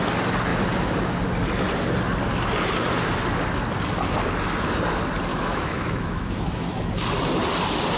Soundscapes > Nature
Waves on a Beach (distant talking)
the waves of water lapping at a small Thames beach in London
beach, lapping, london, ocean, sea, seaside, shore, wave, waves